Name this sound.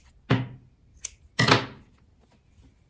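sewing machine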